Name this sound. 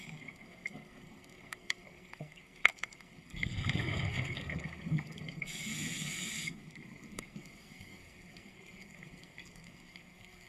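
scuba regulator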